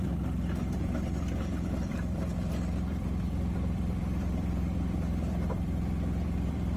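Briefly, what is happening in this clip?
Kubota compact tractor's diesel engine running steadily, heard up close from the operator's seat.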